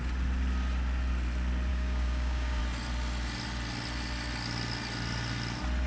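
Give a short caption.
Kubota tractor's diesel engine running steadily as it works a dirt pile, with a deep steady rumble that briefly dips a few times.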